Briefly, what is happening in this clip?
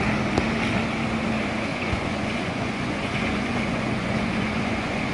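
River water rushing over flat rock at the lip of a waterfall, a steady even rush.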